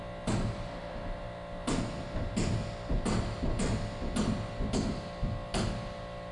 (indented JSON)
{
  "title": "New Taipei City Hall, Taiwan - Wood Construction",
  "date": "2015-09-19 19:13:00",
  "description": "Exhibition site construction",
  "latitude": "25.01",
  "longitude": "121.47",
  "altitude": "22",
  "timezone": "Asia/Taipei"
}